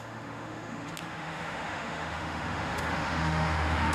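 A road vehicle approaching, its engine and road noise growing steadily louder, with a few faint clicks over it.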